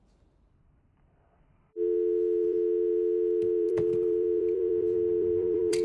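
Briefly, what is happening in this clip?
Telephone dial tone.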